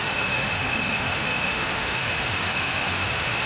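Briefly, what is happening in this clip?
Boeing 737-700's CFM56-7B jet engines running, heard from inside the cabin: a steady rush of noise with a steady high whine over it and a fainter, higher whine above that.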